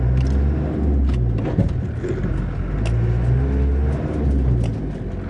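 Land Rover 4x4's engine heard from inside the cab while driving along a rough grass track, its note swelling and easing, with frequent knocks and rattles from the vehicle jolting over bumps.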